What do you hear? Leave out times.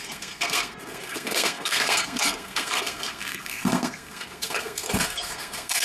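Metal recessed light can being handled and its spring clips taken off: many irregular clinks, clanks and rattles of thin metal, some ringing briefly.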